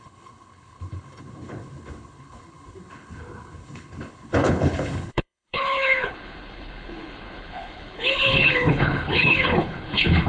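A cat meowing repeatedly at a closed door: three or four drawn-out calls about a second apart in the second half. Before them come faint taps and a short loud noise.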